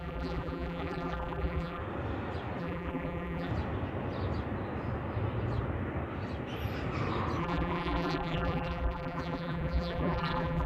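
Street ambience: small birds chirping over and over above a steady low hum of traffic, which swells briefly about seven seconds in.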